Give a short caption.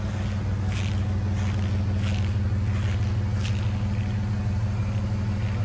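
2002 Chevrolet S-10 pickup's engine idling steadily, a low even hum with a fast, regular pulse.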